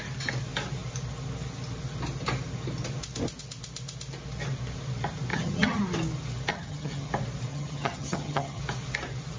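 Meat, onion and garlic sizzling as they are sautéed in a nonstick frying pan, stirred with a wooden spatula that scrapes and taps irregularly against the pan.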